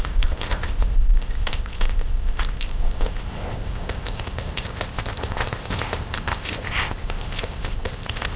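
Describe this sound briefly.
Close-miked eating of a crusty bread bun: biting and chewing, with many small crackles from the crust, over a steady low hum.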